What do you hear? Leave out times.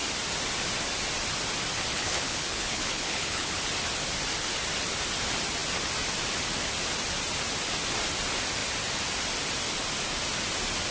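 Steady, loud rushing noise of wind and spray over the microphone of a mast-mounted action camera on a windsurfer under sail.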